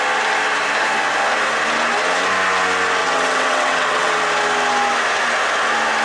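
Electric drive motor and gearbox of a radio-controlled Hymer camper van model, whining as it tows a model caravan. The pitch slides up and down as it changes speed, over a steady hiss.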